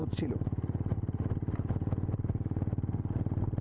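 Motorcycle engine and aftermarket exhaust running at steady cruising speed, a rapid, even train of exhaust pulses.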